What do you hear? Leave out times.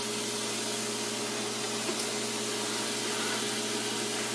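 Steady low hum of room tone, with a faint tick or two as cucumber spears are set into a glass jar.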